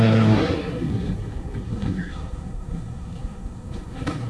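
An engine running steadily cuts off abruptly about half a second in, leaving a low outdoor rumble with a few faint clicks.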